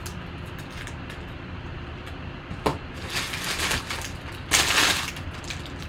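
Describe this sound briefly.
Foil wrappers of Panini Select football card packs being torn open and crinkled by hand, in several separate bouts of crackling.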